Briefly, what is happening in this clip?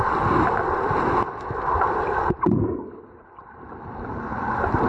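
Muffled underwater water noise picked up by a submerged waterproof compact camera: steady rushing and gurgling.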